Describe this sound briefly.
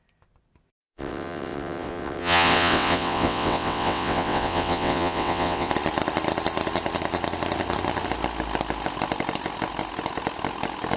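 A few small metallic clicks of parts being handled.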